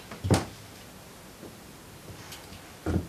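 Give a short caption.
Several scattered soft knocks and thumps from someone moving about and handling things in a small room, with quiet room tone between them.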